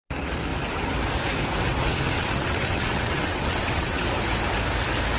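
A brief dropout to silence just after the start, then a steady rushing noise with a low hum beneath it, carrying on unchanged.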